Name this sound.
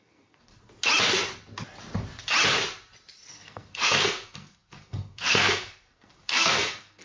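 nail gun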